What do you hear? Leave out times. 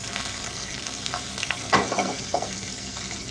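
Curry leaves sizzling in hot oil with popped mustard seeds in a frying pan, the tempering (thalippu) step.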